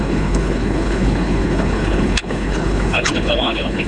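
Armored vehicle's engine idling with a steady low rumble, heard from inside the cabin. A single sharp knock sounds a little past halfway, and brief voices come near the end.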